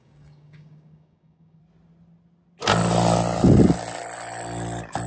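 A Yellow Jacket SuperEvac rotary-vane vacuum pump switches on abruptly about two and a half seconds in and runs steadily with an even hum and a high whine. Its intake is uncapped, so it runs unloaded while warming its oil for an oil change.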